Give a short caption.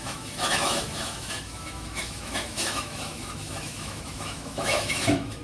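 Irregular light clicks and clatter of small hard objects knocking together.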